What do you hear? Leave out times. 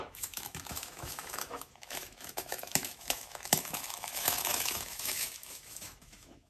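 Cardboard product packaging being handled and opened.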